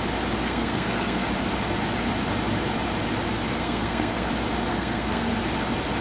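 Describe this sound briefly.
Steady engine-like rumble and hiss.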